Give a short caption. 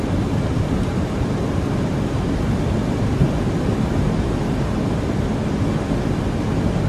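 Steady road noise inside a moving car: tyres on wet pavement and the engine's low rumble, with no change in pace.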